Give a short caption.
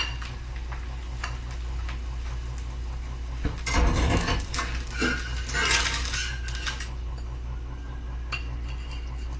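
Egg frying in oil in a small Sori Yanagi cast-iron pan: a steady fine sizzle and crackle.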